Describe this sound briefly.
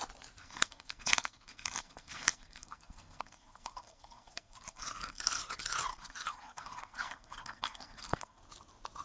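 Dog crunching and chewing frozen pumpkin treats and raw food, with a run of sharp crunches between stretches of chewing.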